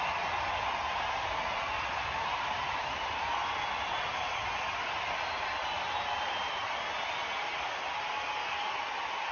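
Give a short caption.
Live concert audience applauding and cheering, a steady dense clatter of clapping that holds at an even level throughout.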